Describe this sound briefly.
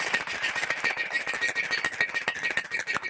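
Metal cocktail shaker packed full of ice being shaken hard.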